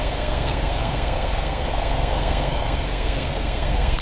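Low, steady background noise while the fishing slingshot is held drawn, then about four seconds in a single short, sharp snap as the slingshot is released and fires its fishing arrow.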